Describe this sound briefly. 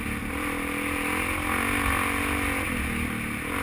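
Single-cylinder dual-sport motorcycle engine running under way on a dirt trail, its pitch rising and falling as the throttle is worked, with wind rushing past.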